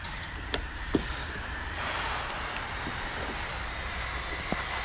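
Steady hum and hiss of pressure-washing equipment running, with a few faint clicks and crinkles of plastic tape being handled.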